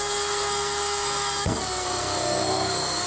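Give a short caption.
Power drill running in reverse with a 1.5-inch hole saw cutting through the wall of a food-grade plastic barrel.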